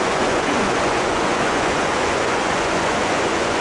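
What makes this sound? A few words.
waterfall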